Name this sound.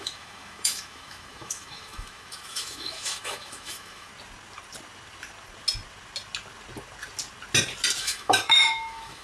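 dishes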